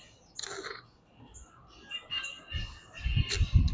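Small birds chirping in short, scattered calls, with bursts of low rumble near the end.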